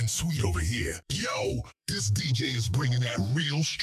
Speech > Solo speech
Hip Hop Style DJ Drops
Here is free dj drops with a Rap, Hip Hop and urban attitude for all djs to use on their next dj set or gig.